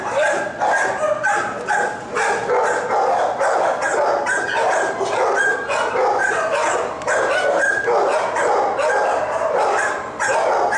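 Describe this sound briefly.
Many dogs in shelter kennel runs barking and yipping at once, a dense overlapping chorus that never pauses.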